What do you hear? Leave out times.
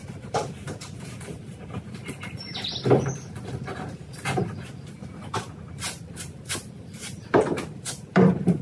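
Hand work on an aluminium boat's deck: scattered light knocks and clicks.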